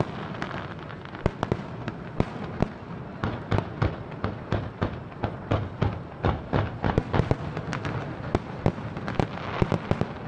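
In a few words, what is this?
fireworks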